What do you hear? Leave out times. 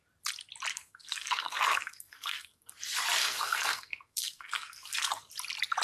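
Hands sloshing and squelching in shallow muddy water, in many short, irregular splashes and drips with brief quiet gaps between them.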